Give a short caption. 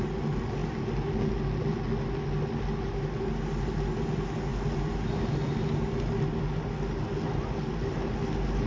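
Steady wind rush over the microphone of a camera on a road bike at racing speed, about 46 km/h.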